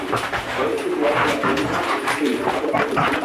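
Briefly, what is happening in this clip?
Border collie dashing and scrabbling around a floor after a flirt-pole lure.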